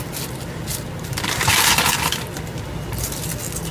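Curly kale leaves rustling and crinkling as a hand presses them down into a pot of sauced lasagna layers, loudest about two seconds in.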